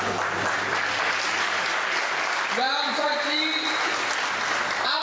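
Audience applauding, a steady clatter of clapping that fades out near the end as a man's speech resumes; his voice cuts in briefly about two and a half seconds in.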